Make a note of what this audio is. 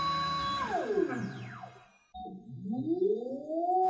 Sound effects > Other mechanisms, engines, machines
Motors Linear Actuator Medium Sized
The sound of a medium sized linear actuator from a resin 3D printer. This screw shaped mechanism pushes a roughly face sized platform up and down. The first sound of each cycle is retracting and the second sound is it extending. This sound contains two versions. The “dirty version” has accurate reverb and harmonization with the inside of the plastic casing of the machine. The “clean version” has most extraneous sounds excised, allowing for easier audio mixing with other sounds at the cost of sounding muffled on its own.